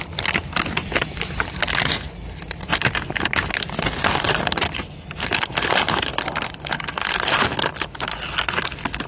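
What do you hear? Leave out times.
Thin clear plastic crinkling and crackling as the peel-off seal is torn from a plastic salsa tub and the clear lid is handled, in irregular runs of crackles.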